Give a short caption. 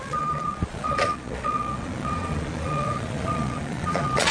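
Propane-fuelled CAT P5000 forklift's engine running as it manoeuvres.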